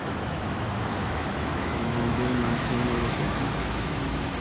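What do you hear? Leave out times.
Road traffic.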